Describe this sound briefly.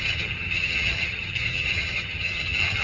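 Whirlpool WTW4900BW impeller top-load washer spinning its basket, heard from inside the basket.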